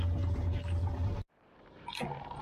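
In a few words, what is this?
boat engine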